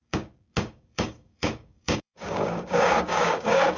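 Five sharp knocks on wood, evenly spaced a little over two a second, then about two seconds of rough rasping strokes like a saw cutting wood.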